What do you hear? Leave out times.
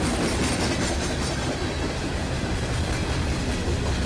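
Freight train tank cars rolling past: a loud, steady rumble of steel wheels on the rails.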